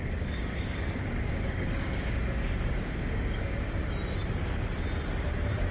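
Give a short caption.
Steady street traffic noise from passing vehicles, with a deep rumble throughout.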